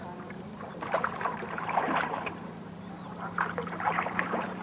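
Water splashing and lapping against a small rowboat as it is rowed, in a few irregular bursts about a second in, around two seconds and again near the end, over a steady low hum.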